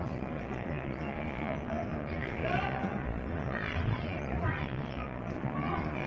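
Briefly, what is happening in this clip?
Basketball bouncing on a hardwood gym floor amid the chatter of a crowd of spectators in the gym.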